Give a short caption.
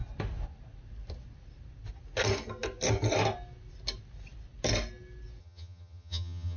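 Scattered clicks, taps and light rubbing of hand tools and small parts being handled at a workbench.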